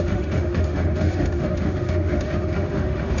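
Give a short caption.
Fishing boat's engine running steadily: a constant low hum with a faint, regular ticking over it.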